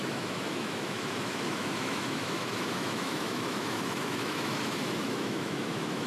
Neringos sav., Lithuania - Windy Beach
Recordist: Raimonda Diskaitė
Description: Windy day on the beach. Large waves crashing, lifeguard warning whistles and kids talking in the background. Recorded with ZOOM H2N Handy Recorder.
31 July 2016